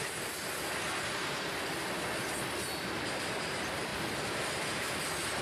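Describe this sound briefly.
Freight train of covered hopper cars rolling past close by: a steady, loud noise of steel wheels running on the rails, with faint high-pitched wheel squeal.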